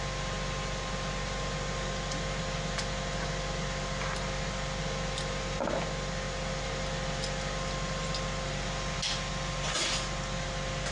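A steady mechanical hum from a kitchen appliance runs throughout. A sharp ringing clink of utensils comes about five and a half seconds in, and two short sharp knocks come near the end.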